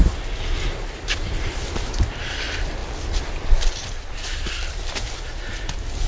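Footsteps on a dirt woodland path, with short crunches and leaves and plants rustling against legs, under a low steady rumble on the microphone.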